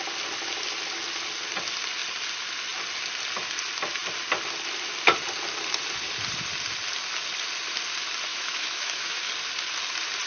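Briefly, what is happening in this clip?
Chicken taco filling and a flour tortilla cooking in pans on a camp stove: a steady frying sizzle.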